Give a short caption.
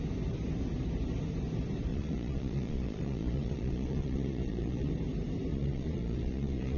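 Airliner cabin noise in flight: a steady low rumble that does not change.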